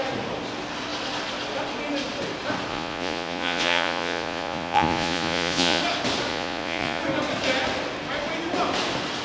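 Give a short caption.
Sparring in a boxing gym: thuds of gloved punches and footwork on the ring canvas over indistinct voices echoing in a large hall.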